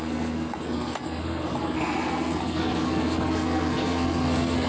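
A steady motor hum with a constant low drone, slowly growing a little louder, and a couple of faint clicks about a second in.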